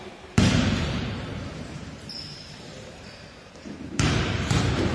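A basketball bounced on a hardwood gym floor: a loud thud about half a second in and again near the end, each followed by a long booming echo around the hall.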